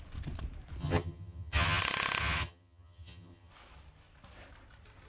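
A few low thumps, then an airsoft electric rifle with a dual sector gearbox firing a rapid full-auto burst of about a second that cuts off suddenly.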